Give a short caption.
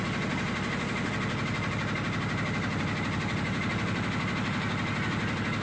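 Tour boat's engine running steadily, heard on board: a low, even drone with a fast throb.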